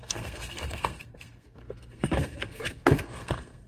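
Rustling and handling of a cardboard box and paper recipe cutouts, with a few sharp knocks about two and three seconds in.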